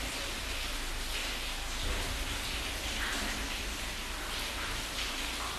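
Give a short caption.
Water in a wet mine passage: a steady, rain-like hiss of dripping and running water.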